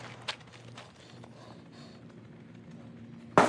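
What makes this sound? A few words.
gunshot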